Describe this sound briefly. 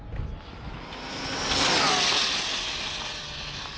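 Arrma Typhon speed-run RC car passing at high speed.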